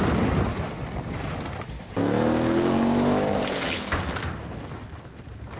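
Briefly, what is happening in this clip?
Ram 1500 TRX's supercharged V8 revving hard, its pitch rising and falling again and again as the truck slides on loose gravel, over the hiss of spinning tyres throwing gravel.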